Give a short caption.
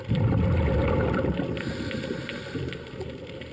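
A scuba diver breathing through a regulator.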